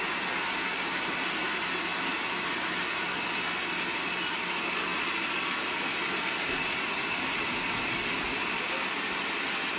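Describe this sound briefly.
Band sawmill running steadily, its blade cutting lengthwise through a large squared log.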